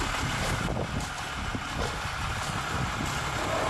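Pickup truck towing a loaded snowmobile trailer, its engine running with a steady low rumble as it drives slowly past.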